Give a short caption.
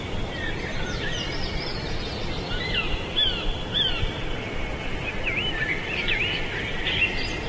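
Birds chirping and calling, with many short chirps and quick whistles one after another, over a steady hiss of open-air ambience.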